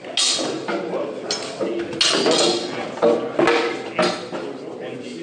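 Sparring swords striking against each other and against shields: a flurry of about eight sharp clacks with short ringing tails, the loudest in the middle, stopping about four seconds in.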